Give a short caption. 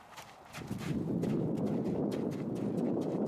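Hoofbeats of a ridden horse trotting and cantering on soft, wet arena ground.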